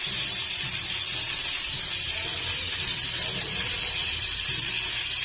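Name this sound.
hiss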